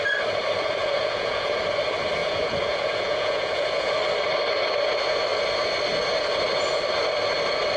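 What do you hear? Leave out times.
Sony ICF-2001D receiver switched to AM, its speaker giving a steady hiss laced with several constant whining tones of interference rather than a clear station.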